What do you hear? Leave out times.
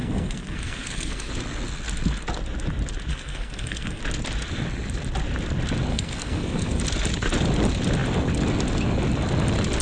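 Cube Stereo 150 mountain bike's tyres rolling fast over dry dirt and loose rock on a descent, with frequent small knocks and rattles from the bike, under heavy wind buffeting on the action camera's microphone that swells and eases with speed.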